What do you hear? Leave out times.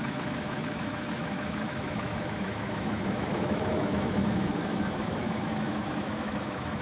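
Honda S2000 AP1's F20C 2.0-litre VTEC inline-four idling steadily, heard from the open engine bay.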